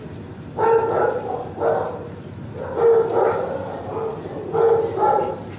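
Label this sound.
dog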